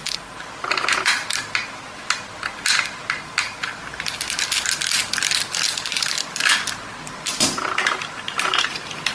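Small screwdriver turning out screws from a toy car's circuit board and plastic chassis: a string of sharp, irregular clicks and ticks of metal on screw heads and plastic.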